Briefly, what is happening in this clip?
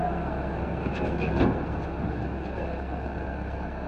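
Tractor diesel engine running steadily while the tractor moves slowly.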